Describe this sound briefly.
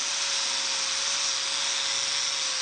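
Corded DeWalt angle grinder grinding down the steel dust-cover sleeve on a stock front strut: a steady whine over the hiss of the disc on metal.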